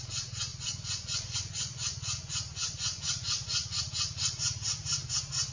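Black-naped woodpecker nestling begging from the nest hole: a fast, even series of short, high squeaky calls, about five a second, over a low steady hum.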